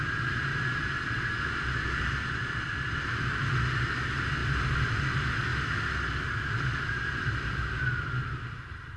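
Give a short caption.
Wind rushing over a helmet-mounted camera during a parachute descent.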